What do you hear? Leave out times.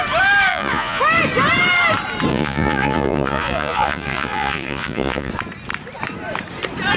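Spectators shouting encouragement.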